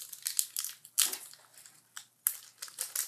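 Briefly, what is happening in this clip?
Foil wrapper of a Pokémon trading card booster pack crinkling in irregular bursts as it is handled and opened.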